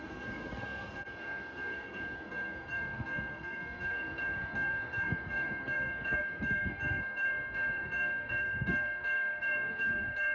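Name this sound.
crossing bell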